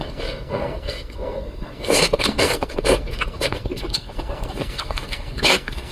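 A person slurping and chewing noodles, with wet mouth clicks, then a run of loud slurps about two seconds in and one more short loud slurp near the end.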